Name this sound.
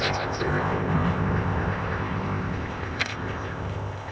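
vehicle engine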